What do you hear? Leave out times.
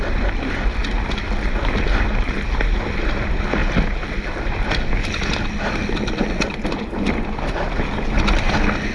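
Mountain bike rolling down a wet, muddy dirt trail: steady tyre and frame rattle, with a few sharp knocks as the wheels hit bumps and roots.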